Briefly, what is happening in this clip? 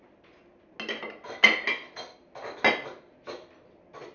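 China plates and serving dishes clinking and knocking against each other and onto the table in quick, irregular strikes as a table is laid.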